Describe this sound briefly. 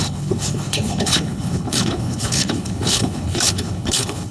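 Irregular metallic clicks and clinks of a wrench and steel bolt as the bolt holding an ABS wheel-sensor wiring bracket to the wheel hub is backed out and pulled free by hand.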